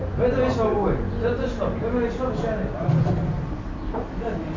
Malia, Horizon Beach Hotel - conversation in foreign language
a few guys talking in a language i think was Arabic. on a porch in front of their hotel room under my balcony. their voices recorded as if they were in an adjacent room but the distance was much more.